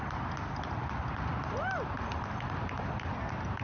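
A run of sharp clicks, about three a second and irregularly spaced, with one short call near the middle whose pitch rises and then falls.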